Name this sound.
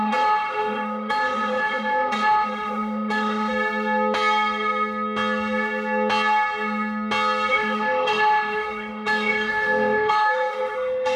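church bell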